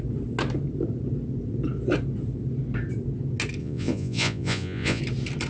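Light, irregular clicks and taps of small plastic and metal parts as a pen-style electric precision screwdriver and its bits are handled and fitted together.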